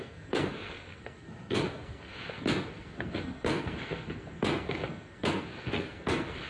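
Fireworks going off: an uneven run of sharp bangs, about a dozen, one or two a second, with a haze of other bursts between them.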